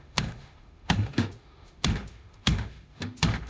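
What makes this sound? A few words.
hatchet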